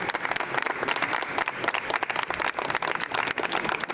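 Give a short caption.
A crowd clapping steadily: sustained applause made of many quick, overlapping hand claps.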